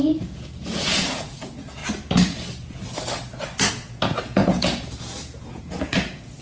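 Scattered soft taps and light rustling of cardboard state puzzle pieces being handled on a wooden tabletop, with a brief murmured vocal sound just after the start.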